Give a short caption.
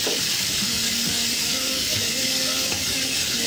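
Minced burger meat sizzling steadily on a hot flat-top griddle, with a metal spatula scraping and pressing it now and then.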